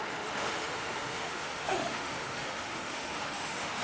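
Trucks and other road traffic passing, a steady mix of engine and tyre noise.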